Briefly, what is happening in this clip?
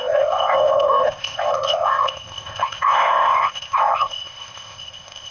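Beagles baying on a rabbit's trail, a run of drawn-out, bending cries that sometimes overlap.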